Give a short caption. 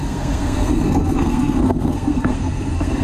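Mountain bike riding a dry, rocky dirt trail: the knobby rear tyre rolling over dirt and stones, with steady wind rumble on the microphone.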